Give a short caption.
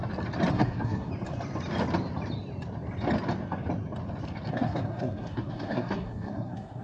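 Early-style steam locomotive moving slowly, its exposed rods and beams clanking and rattling.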